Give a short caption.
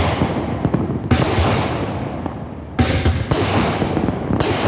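Black Cat Party Island 20-shot fireworks cake firing.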